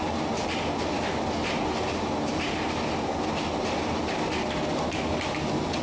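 Steam-driven mill machinery running: a loud, continuous mechanical clatter with many irregular sharp clicks.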